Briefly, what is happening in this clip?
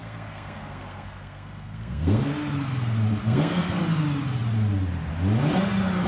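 Lexus IS 350's 3.5-litre V6 running through its aftermarket exhaust with a deep tone.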